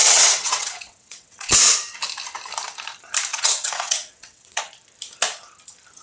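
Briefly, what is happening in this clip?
Air gun fired several times at an aluminium drink can, each shot a sharp crack.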